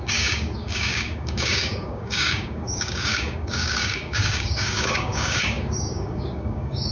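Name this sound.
straight razor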